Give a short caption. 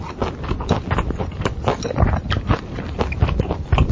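Close-miked chewing of beef bulgogi with soybean sprouts and glass noodles: wet mouth sounds with many quick crunches and clicks throughout.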